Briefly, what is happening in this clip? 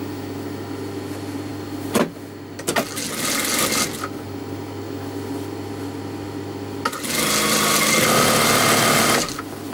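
Industrial lockstitch sewing machine stitching a seam.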